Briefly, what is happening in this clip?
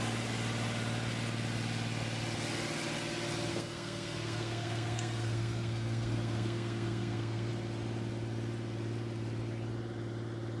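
Fiat 1180 DT tractor's six-cylinder diesel engine running steadily and hard under load as it pulls a four-furrow plough through hard ground.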